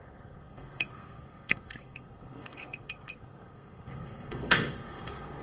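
Small items being handled: light clicks and small metallic clinks, with a quick run of ringing taps about two and a half seconds in, then two louder knocks near the end.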